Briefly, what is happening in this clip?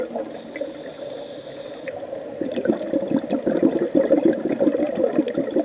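Scuba diver breathing through a regulator underwater.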